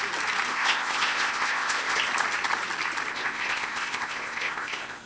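Audience applause, many hands clapping together, starting to thin out near the end.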